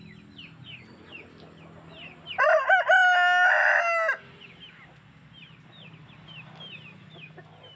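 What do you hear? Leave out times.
Backyard chickens clucking and calling.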